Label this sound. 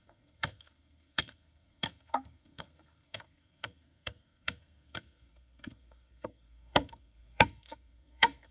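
chopping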